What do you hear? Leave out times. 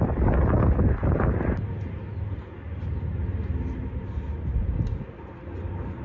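Wind buffeting the microphone outdoors.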